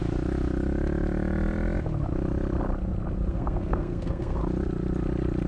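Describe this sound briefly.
Dirt bike engine running under way over a rough trail, its revs rising and dropping off again and again as the throttle is worked.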